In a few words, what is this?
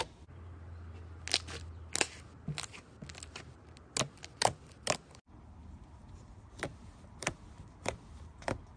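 slime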